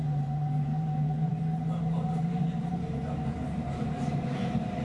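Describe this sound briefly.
Hamburg U-Bahn train running, heard from inside the passenger car: a steady motor hum with level tones over rumbling wheel and rail noise.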